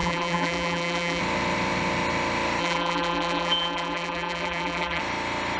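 Steady machine hum of a Haas OM-2 CNC mill standing idle with its spindle not cutting. A short high beep sounds about three seconds in.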